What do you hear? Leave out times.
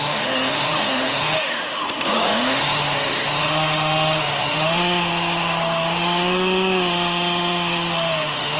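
STIHL two-stroke chainsaw running at high throttle while cutting into a tree trunk, its engine note wavering under the load of the cut.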